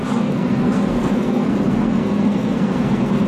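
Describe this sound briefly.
Diesel engines of an Erfurter Bahn Regio-Shuttle railcar running, a steady low hum.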